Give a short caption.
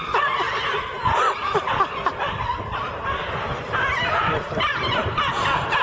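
Several people laughing and giggling.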